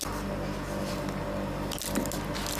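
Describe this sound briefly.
Foil wrapper of a chocolate bar crinkling and tearing as it is opened by hand, in two bouts of crackling with a quieter stretch between.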